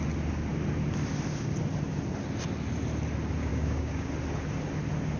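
Tour boat's engine running at a steady low drone while under way, with wind buffeting the microphone and water rushing past the hull.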